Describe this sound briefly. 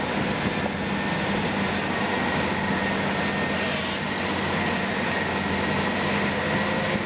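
Heavy diesel engines of a Caterpillar 637E scraper and the Caterpillar D8R dozer push-loading it, both working hard under load as the scraper's bowl fills with sand.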